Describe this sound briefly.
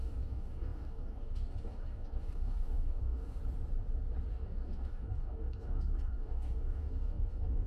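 Electric tram heard from inside the passenger cabin.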